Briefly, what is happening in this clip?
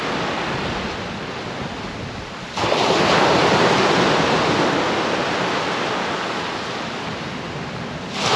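Small waves breaking on the beach.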